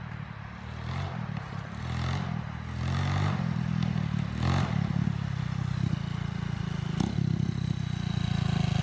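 200cc pitbike engine, fitted with a new cylinder, running and revving up and down as the bike rides over rough grass, getting louder towards the end as it comes closer. Two sharp knocks are heard, about halfway through and again about two and a half seconds later.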